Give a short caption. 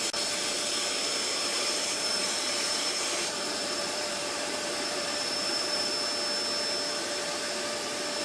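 Vacuum cleaner running steadily: a constant whine over the rush of sucked air.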